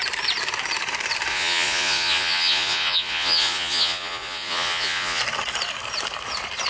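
Small electric motor and plastic gearbox of a toy RC dump truck buzzing steadily as the bed tips up. High, short, falling peeps from a chick come in runs of several over it.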